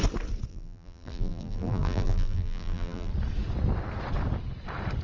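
Wind buffeting the action camera's microphone while a Diamondback hardtail mountain bike rides singletrack, with surges of tyre and trail noise and a brief lull about a second in.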